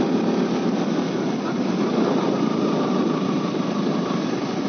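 KTM RC 125's single-cylinder 125 cc engine running steadily as the bike rides along, under a steady rushing noise.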